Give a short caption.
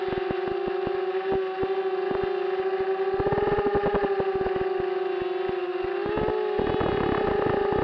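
Steady droning whine of an aircraft's motor holding an almost constant pitch.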